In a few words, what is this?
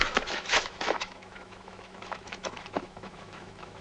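footsteps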